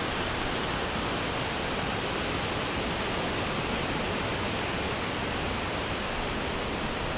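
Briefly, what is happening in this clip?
Steady wind: a continuous, even hiss with no gusts or breaks.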